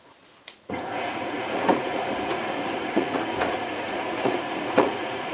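Hotpoint Ultima WT960 washing machine starting a tumble about a second in: a click, then the drum motor running, with water sloshing and the wet load thudding in the turning drum several times.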